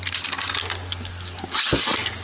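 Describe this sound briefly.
Metal-wheeled Beyblade spinning tops clicking and clattering against each other and the clear plastic stadium.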